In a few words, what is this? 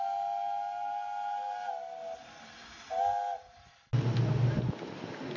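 steam whistle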